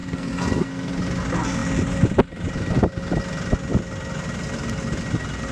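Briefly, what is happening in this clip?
Sumitomo SH210 long-reach hydraulic excavator's diesel engine running steadily.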